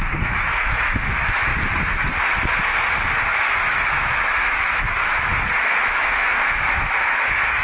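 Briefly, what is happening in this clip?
Steady loud hiss from a heavily amplified room recording.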